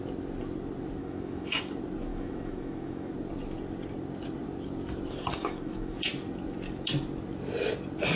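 Mouth sounds of a person eating chicken wings: a few short, sharp smacks and clicks from chewing and licking sauce off the fingers, over a low steady hum. Near the end comes one short, loud breath.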